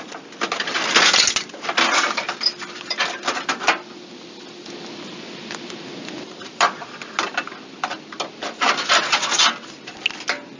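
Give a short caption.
Irregular metallic clanks, clinks and rattles of steel body panels and hand tools as the front fenders and grille are unbolted and lifted off a 1953 Chevrolet, with sharp knocks in scattered clusters.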